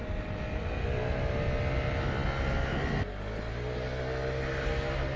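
Motor scooter engine running as it rides along, the pitch climbing gently under throttle. About halfway through it drops abruptly to a lower, steady note.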